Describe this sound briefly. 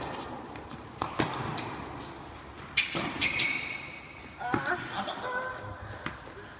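A tennis rally.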